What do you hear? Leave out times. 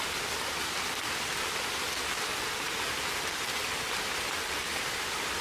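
Steady rainfall: an even hiss of rain with scattered small drop ticks.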